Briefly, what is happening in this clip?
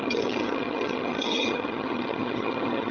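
Stainless steel kitchen dishes clinking as they are handled and set down: a few light clinks.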